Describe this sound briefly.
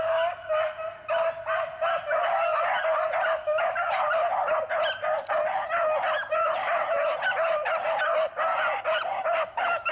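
A pack of rabbit-hunting dogs in full cry running a rabbit, many voices barking, yipping and howling at once without a break.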